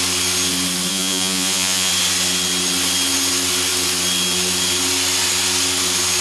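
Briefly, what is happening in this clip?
Griot's Garage 6-inch dual-action polisher running with a steady motor hum while it buffs polish into car paint.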